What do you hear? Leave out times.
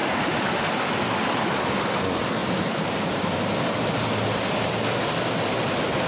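A creek swollen after heavy rain, rushing steadily: an even wash of fast water over rocks.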